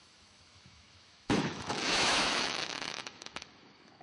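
Firework rocket bursting overhead with a sudden loud bang about one and a half seconds in, followed by about two seconds of crackling hiss that ends in a few sharp pops.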